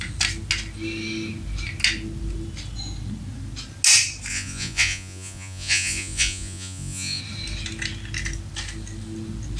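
Light clicks and taps of a die-cast metal model car being handled in the fingers and set down on a table top, with one sharp click about four seconds in, the loudest of them.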